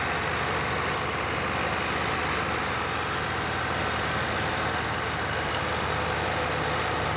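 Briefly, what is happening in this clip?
Massey Ferguson tractor diesel engines running hard under heavy load, pulling a sugarcane-laden trolley, with black exhaust smoke showing the strain.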